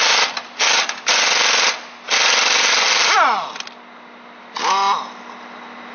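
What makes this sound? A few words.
impact wrench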